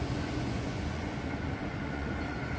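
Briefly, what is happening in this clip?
Steady background rumble with a faint, even hum, unchanging throughout.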